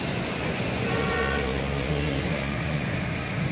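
Steady road traffic noise: cars passing on a busy road.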